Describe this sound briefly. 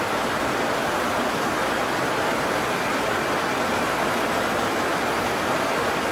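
Heavy rain falling, a steady even hiss with no breaks.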